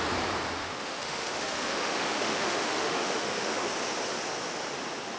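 Steady wash of ocean surf breaking on the beach, an even hiss with no distinct single waves.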